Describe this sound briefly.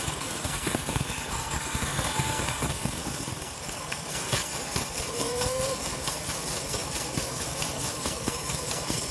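Homemade log bandsaw mill running steadily, its blade sawing through a log.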